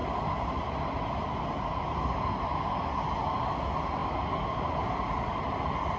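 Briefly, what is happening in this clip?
Interior noise of a Kawasaki–CSR Qingdao Sifang C151B metro car running at steady speed: a constant rumble of wheels on rail with a steady whine over it.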